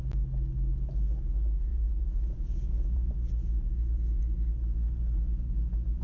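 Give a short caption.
Toyota Tacoma pickup driving up a dirt mountain trail, heard from inside the cab: a steady, loud low rumble of the engine and tyres on the gravel.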